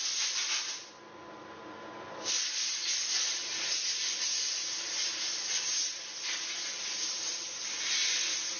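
Compressed air from an air compressor hissing as it blows isopropyl alcohol off a freshly washed resin 3D print: one short blast, a pause of about a second and a half, then a long continuous blast.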